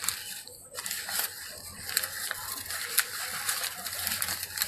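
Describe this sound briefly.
Crumpled ruled notebook paper crinkling and rustling as hands pull it off an egg it was wrapped around, with many small crackles.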